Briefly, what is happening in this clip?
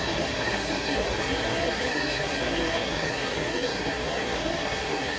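A freight train's Union Pacific covered hopper cars rolling past at steady speed: a loud, even rumble of steel wheels on rail with a faint high ringing tone over it.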